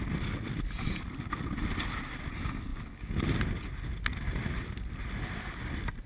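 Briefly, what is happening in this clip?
Wind buffeting the camera's microphone with a low rumble, broken by scattered knocks, scrapes and crunches as a climber moves hands and feet over snow and rock.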